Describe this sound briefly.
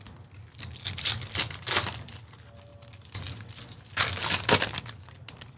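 Foil trading-card pack wrappers crinkling and tearing as they are ripped open by hand, in several bursts.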